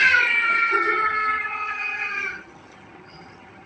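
A toddler's single long, high-pitched squeal, lasting about two and a half seconds and sliding slightly down in pitch before cutting off. A sharp knock, a cricket bat striking the ball, comes right at its start.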